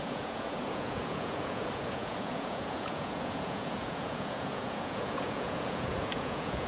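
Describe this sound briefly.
Steady rush of river water tumbling over a dam's spillway, an even roar with no breaks.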